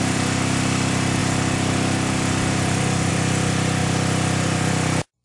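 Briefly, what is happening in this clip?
Briggs & Stratton portable generator engine running steadily at constant speed, heard through an open garage door, its exhaust passing through an added car muffler.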